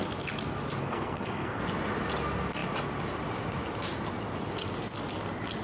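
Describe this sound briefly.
Close-miked eating sounds: a person chewing panta bhat (rice soaked in water) and fried food.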